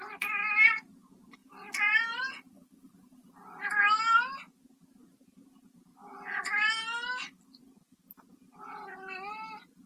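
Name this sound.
cat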